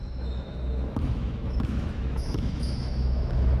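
A basketball being dribbled on a hardwood gym floor, with a few short sneaker squeaks in the second half.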